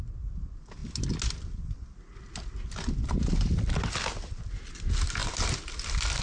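Footsteps crunching irregularly over dry scrub and rubble of broken roof tiles and brick, with a low rumble of wind on the microphone.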